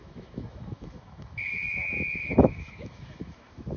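A referee's whistle blows one long, steady blast of about a second, starting about one and a half seconds in, with a loud thump as it ends. A low rumble runs underneath.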